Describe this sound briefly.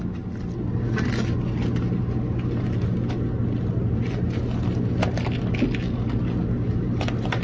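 A steady low mechanical hum.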